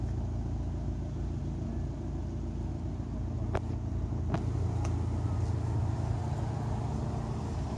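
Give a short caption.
Fiat 500 Abarth cabriolet's turbocharged four-cylinder exhaust.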